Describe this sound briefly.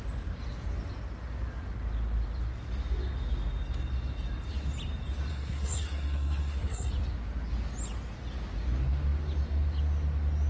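Urban square ambience.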